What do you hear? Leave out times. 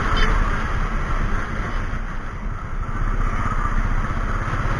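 A motor vehicle driving through town traffic: steady engine, road and wind noise with no break.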